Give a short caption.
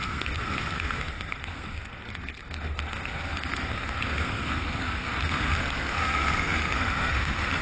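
Rushing wind over a helmet-mounted action camera's microphone during a fast downhill ski run, mixed with the hiss of skis sliding over snow.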